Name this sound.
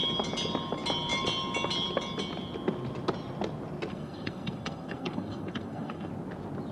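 school bell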